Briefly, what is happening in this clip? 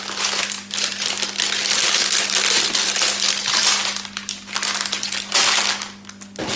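Clear plastic bags of LEGO pieces crinkling as they are handled and turned over.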